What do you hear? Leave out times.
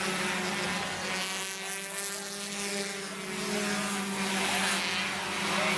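Four-cylinder stock cars racing around an oval, several engines at once, their pitch rising and falling again and again as the drivers accelerate down the straights and lift for the turns.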